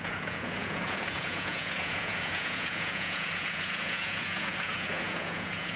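High-reach demolition excavator at work on a concrete-framed building: its diesel engine runs steadily under a continuous rushing noise of crushing concrete and falling debris, with small clinks of breaking glass now and then.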